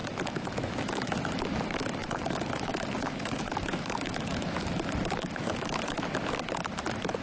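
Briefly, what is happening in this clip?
Heavy rain falling, a steady dense patter of drops crackling close by.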